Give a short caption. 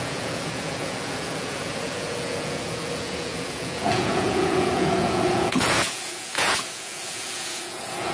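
MultiPro CUT 120 G-TY plasma cutter set to 85 amps. A steady machine hum comes first.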